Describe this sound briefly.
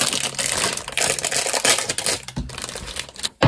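Thin plastic wrappers crinkling and tearing as individually packed Korean potato breads (gamja-ppang) are unwrapped by hand, in two long stretches with a short gap between.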